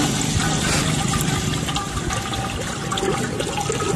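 Water pouring in a steady stream from a large plastic bottle into an aluminium cooking pot, splashing into the water already in the pot.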